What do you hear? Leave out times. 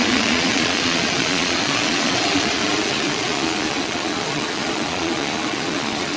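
Santiago Metro Line 1 rubber-tyred train running through a station: steady running noise with a motor whine that slowly glides in pitch.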